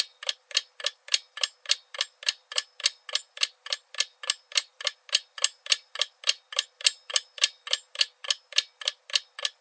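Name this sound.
clock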